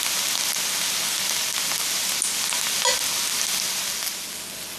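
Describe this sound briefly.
Aubergine slices and tofu sizzling and crackling in a cast-iron skillet.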